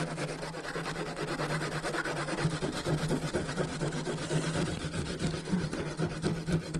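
A small onion being grated by hand on the coarse side of a stainless steel box grater, rubbed up and down in quick repeated strokes as it turns to wet pulp.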